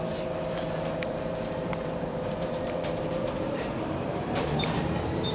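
Bus engine and drivetrain heard from inside the moving bus: a steady drone with light rattles and clicks. Its note sags slightly, then changes about two-thirds in as the sound grows a little louder, and short high beeps come near the end.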